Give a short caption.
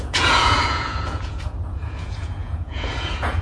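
A woman breathing hard from exertion in repeated heavy, gasping breaths.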